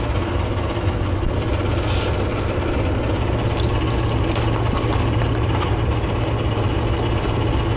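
A steady low hum, with a few light clicks and taps of metal chopsticks against a plastic sushi tray.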